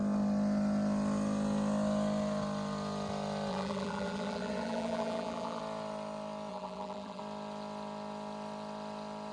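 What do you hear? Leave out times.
Small car engines held at high revs with the drive wheels spinning in a burnout, a steady engine note.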